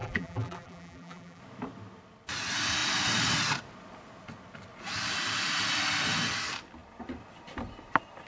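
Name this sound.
power drill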